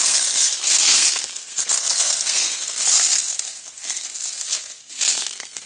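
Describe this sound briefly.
Dry leaf litter crackling and crunching as a thin rod pokes and stirs it over loose soil.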